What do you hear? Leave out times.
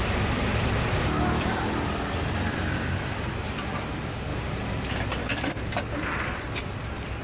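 Steady low background rumble of a street-food stall.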